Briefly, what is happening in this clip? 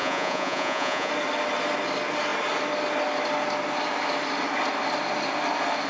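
Taig mini lathe driven by a Shopsmith motor, running steadily with a steady whine and its spindle and chuck spinning.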